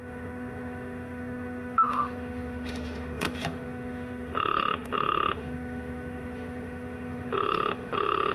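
Telephone ringback tone over a phone's loudspeaker: two double rings about three seconds apart over a steady line hum, with a sharp click shortly before the first. The call is ringing and not yet answered.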